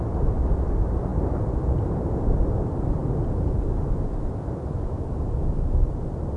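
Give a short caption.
Lava fountain of the Fagradalsfjall eruption: a loud, deep, continuous rumble.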